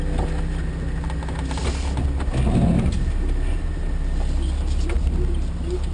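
Jeep engine running at steady low revs as it crawls over rough gravel, with a low rumble throughout and scattered knocks from the rough ground. A louder bumpy patch comes about halfway through.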